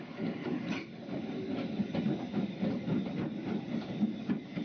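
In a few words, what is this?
steam locomotive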